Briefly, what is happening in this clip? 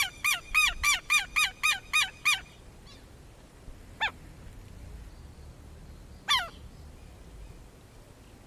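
Southern lapwing calling.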